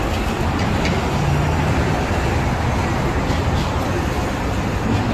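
Steady city street traffic noise from passing vehicles, with a short low engine hum about a second in.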